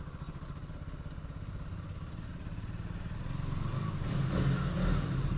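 KTM Duke 200's single-cylinder engine running at low road speed, getting steadily louder over the second half.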